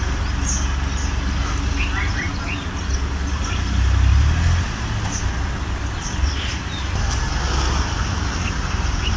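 Wind buffeting the phone's microphone, an uneven low rumble that swells about four seconds in, with a few short bird chirps over it.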